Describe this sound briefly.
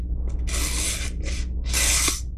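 A Damascus-steel ulu blade slicing through a sheet of paper play money in about five short, hissing strokes: a paper-cutting test of the edge, which is judged a good edge that could use a little refining.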